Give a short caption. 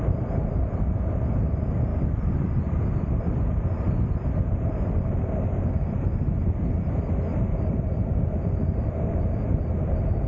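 A 2019 Honda NC750X motorcycle cruising at a steady speed, heard as a constant rush of wind and road noise over the low hum of the running bike. It stays even, with no gear changes or revs standing out.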